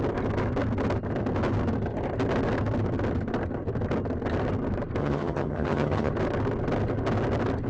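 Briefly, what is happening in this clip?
Loud, steady rumbling noise with a low hum underneath, unbroken throughout.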